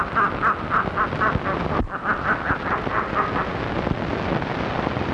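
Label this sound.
laughter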